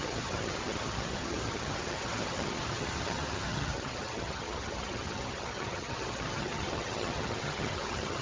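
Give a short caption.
Waterfall: a steady, even rush of falling water.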